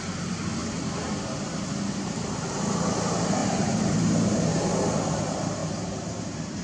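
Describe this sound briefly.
Motor traffic.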